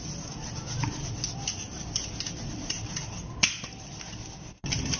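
Fine rice flour being sifted through a metal flour sieve: irregular, soft scratchy rubbing of flour and hand against the fine mesh, with one louder tap past the middle.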